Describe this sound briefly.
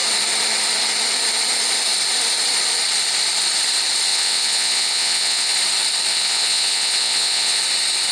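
Compressed air rushing through an Airlift coolant vacuum-fill tool as it pulls vacuum on a Porsche 996 cooling system, a steady hiss. Leftover coolant still in the system is being pushed out through the tool's breather.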